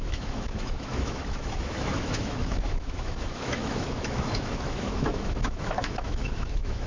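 Wind buffeting the microphone on a small fishing boat, with water washing against the hull and a few scattered knocks.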